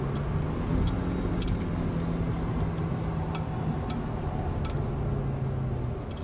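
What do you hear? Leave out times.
Inside a Suzuki Forenza under way.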